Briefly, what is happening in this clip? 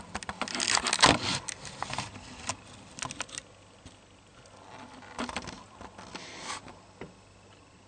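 Handling noise.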